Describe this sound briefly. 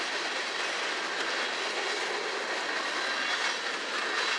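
Empty coal cars of a freight train rolling past close by: a steady rumble of steel wheels on rail with clickety-clack and a thin wheel squeal.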